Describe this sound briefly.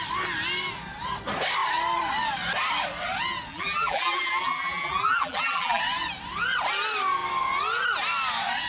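FPV racing quadcopter's brushless motors and bent propellers whining in flight, the pitch constantly rising and falling with the throttle.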